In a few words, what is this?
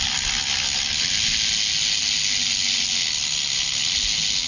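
cordless ratchet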